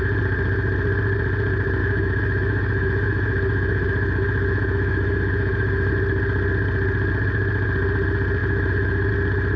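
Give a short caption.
Royal Enfield Meteor 350's single-cylinder engine idling steadily, with no change in revs.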